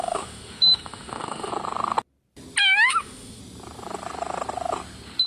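A cat giving a series of calls, rough and noisy for the most part, with one clear meow about two and a half seconds in that dips and then rises in pitch. The sound stops abruptly about a second before the end.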